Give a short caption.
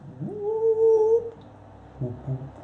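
A person's voice holding two long sung notes.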